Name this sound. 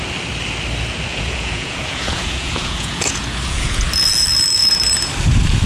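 wind noise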